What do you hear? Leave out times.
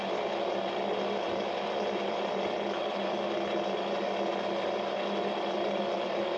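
A small electric motor running steadily and unbroken, with a few fixed tones in its hum.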